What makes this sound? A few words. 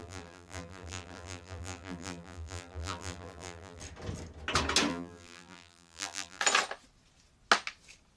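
ratchet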